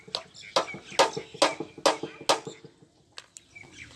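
A child tapping out a rhythm on a hard object: about seven sharp knocks, roughly two a second, each with a short ringing note. The knocks stop about two and a half seconds in, leaving only a couple of faint clicks.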